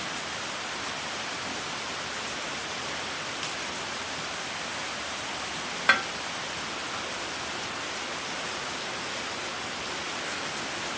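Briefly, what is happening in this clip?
Steady hiss throughout.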